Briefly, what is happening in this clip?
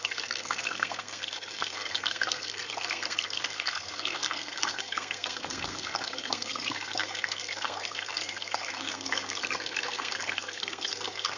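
Steady trickle of circulating aquarium water, with a faint steady hum underneath.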